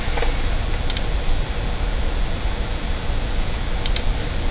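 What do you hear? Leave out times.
A few sharp computer mouse clicks, some in quick pairs, over a steady low background hum.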